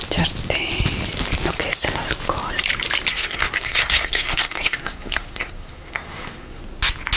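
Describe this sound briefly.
Gloved hands handling medical supplies on a trolley.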